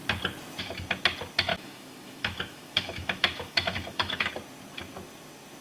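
Keys clacking on a Commodore 64 keyboard as BBS commands are typed: a quick run of keystrokes lasting about a second and a half, a short pause, then a second, longer run.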